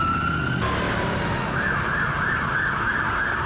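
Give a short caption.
UK fire engine sirens.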